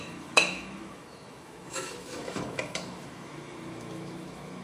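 Metal serving ladle clinking and scraping against a steel cooking pot and a ceramic plate while a thick spinach-chicken curry is dished out. One sharp clink comes about half a second in, followed by a few softer taps a couple of seconds later.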